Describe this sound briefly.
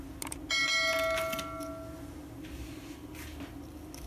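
Plastic biscuit wrapper and plastic tray crinkling and clicking as they are handled.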